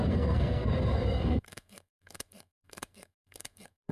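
Train running, a steady low rumble, which cuts off abruptly about one and a half seconds in. Four camera shutter clicks follow in even succession, each a quick double click, about two-thirds of a second apart.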